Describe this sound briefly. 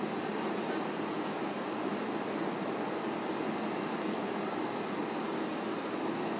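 R142A/R188 subway train standing at the platform with its doors open, its onboard equipment running with a steady, even rushing noise.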